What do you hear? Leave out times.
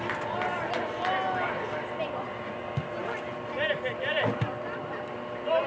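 Players and spectators shouting and calling out across an outdoor soccer field during play.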